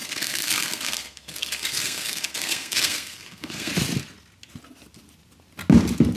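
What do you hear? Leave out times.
Wrapping and tissue paper crinkling and rustling in several bursts as it is pulled out of a sneaker box.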